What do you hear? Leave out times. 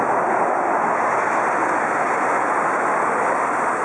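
Steady rush of road traffic on a highway right beside the railway, with trucks and cars passing.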